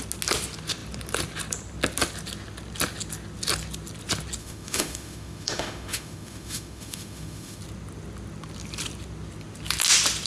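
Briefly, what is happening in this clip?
Slime being handled: many small sticky clicks and squelches as green slime is pressed out of a plastic heart mold and spread by hand.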